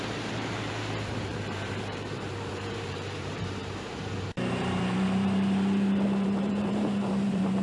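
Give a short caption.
Motorboat engine towing a wakeboarder.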